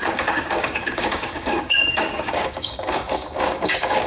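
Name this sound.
nut and bolt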